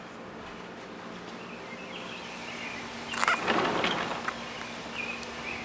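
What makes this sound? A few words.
birds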